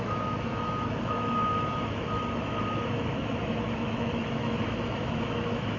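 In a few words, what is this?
reversing alarm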